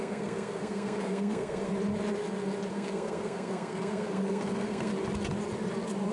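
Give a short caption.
Honeybee colony buzzing inside a top bar hive: a steady drone of many wingbeats.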